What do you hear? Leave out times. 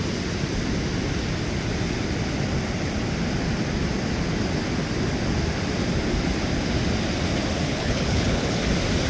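River water pouring over a low weir and churning in the whitewater below.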